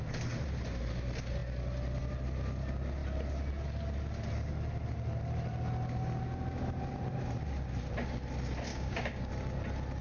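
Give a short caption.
Volvo B7TL double-decker bus heard from inside the lower deck while under way: its diesel engine and drivetrain give a steady low drone with a faint whine that climbs slowly in pitch. The drone shifts a few times, and short rattles and knocks from the bodywork come through now and then.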